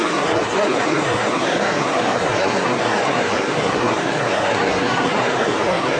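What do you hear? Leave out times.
Orics R20 rotary tray-sealing packaging machine running, a steady, loud noise that holds level without breaks.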